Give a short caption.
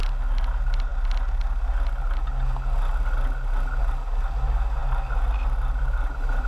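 Sport-fishing boat's inboard engines running steadily under way, a loud constant low drone with the rush of wind and the boat's wake over it.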